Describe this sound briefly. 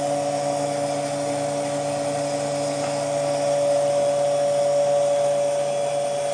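Axis drive motors of a homemade CNC plasma table whining steadily as the gantry moves a marker across plywood, tracing a 900 mm test square used to set up the X and Y axes before the plasma torch is fitted.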